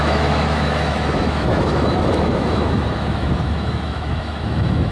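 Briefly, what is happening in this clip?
John Deere 6170R tractor's six-cylinder diesel engine pulling a five-furrow plough at low revs, about 1500 rpm, with soil being turned.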